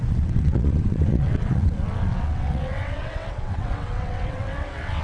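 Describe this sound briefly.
Rally-raid pickup's engine running hard across a muddy field, its note rising and dipping with the throttle, over a heavy low rumble.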